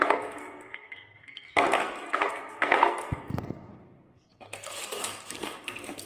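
Glass marbles rolling and clacking on a wooden marble run: a few sharp clacks, each ringing briefly, in the first three seconds, a short lull, then a dense rattle of rapid clicks.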